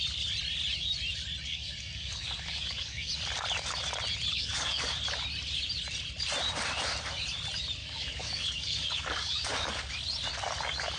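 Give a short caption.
A chorus of small birds chirping continuously, with irregular splashes and dripping water as a wet mesh fish trap is hauled up out of shallow water.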